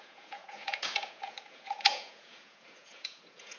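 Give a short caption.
Irregular light clicks, taps and metal clinks from hand tools and small metal parts being handled on a tractor distributor, with a few sharper knocks.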